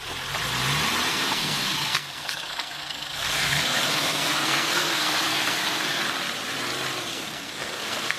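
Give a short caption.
Lifted off-road 4x4's engine revving up and down in quick, repeated swells as it claws through deep mud, over a steady hiss of tyres churning the mud.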